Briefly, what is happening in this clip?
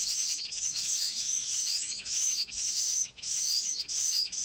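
Bird-lure recording of common iora (cipoh) chattering calls mixed with sunbird (kolibri) 'cuit-cuit' chirps.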